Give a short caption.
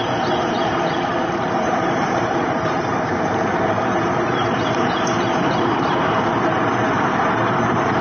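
Outdoor ambience with a continuous high-pitched chirring of insects, broken by brief gaps, over a steady hiss.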